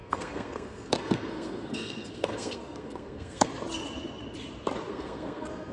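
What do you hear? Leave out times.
Tennis rally on an indoor hard court.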